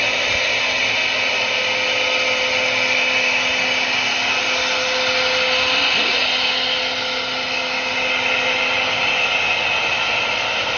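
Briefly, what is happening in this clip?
CNC router spindle running steadily while surfacing an MDF spoilboard, with a dust-collection vacuum drawing through the hose on its dust shoe: a loud, steady high whine with several held tones.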